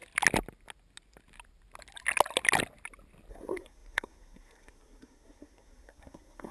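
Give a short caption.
Lake water splashing and sloshing around a waterproof action camera as it goes under the surface.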